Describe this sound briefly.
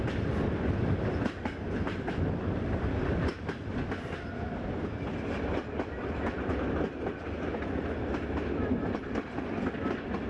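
Passenger train running at speed, heard from a carriage window: a steady rumble of the wagons with wheels clicking over the rail joints.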